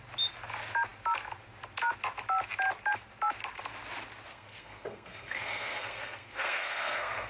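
Touch-tone telephone being dialed: about seven short two-note keypad beeps in quick succession, with the clicks of the buttons. A short burst of hiss follows near the end.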